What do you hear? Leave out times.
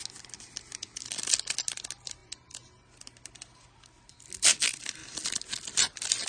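Foil trading-card pack wrapper being torn open and crinkled by hand.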